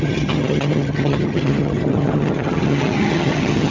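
Rumble of a moving passenger train heard from its open door, with wind buffeting the microphone and a few wheel clicks over the rails. An electric locomotive hauling covered goods wagons passes on the next track, and the rushing noise gets brighter near the end as it comes alongside.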